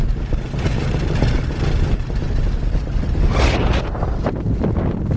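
Wind rushing over the microphone in flight, over the steady low drone of a paramotor's two-stroke engine under power, with a stronger gust about two-thirds of the way in.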